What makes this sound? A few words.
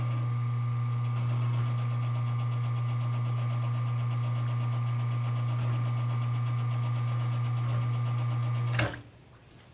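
espresso machine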